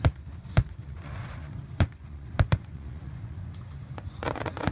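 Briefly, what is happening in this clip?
Aerial fireworks shells bursting: a series of sharp bangs at uneven intervals.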